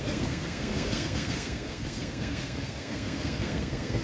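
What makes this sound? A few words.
freight train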